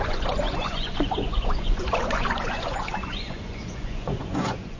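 Canoe paddle strokes in calm water: irregular soft splashes and drips. Over them, a bird gives a short, high falling whistle three times, a few seconds apart.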